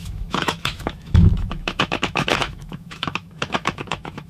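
Rapid, irregular clicking and knocking as the metal gear head of a Kobalt 24V XTR 1/2" impact wrench is pushed and wiggled against its plastic motor housing, with one heavier knock a little under one and a half seconds in. The head won't seat: the brushless motor's rotor has play, so its gear and bearing don't line up with the planetary gear and the bearing seat.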